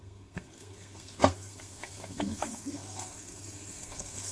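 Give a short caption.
Butter melting and sizzling in a hot non-stick pan as it is spread around with a spoon.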